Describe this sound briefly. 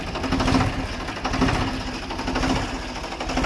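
Diesel tractor engine idling, its exhaust going straight into a large rubber balloon taped over the upright silencer pipe.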